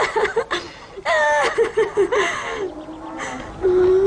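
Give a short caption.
A girl's voice laughing with joy in short bouts.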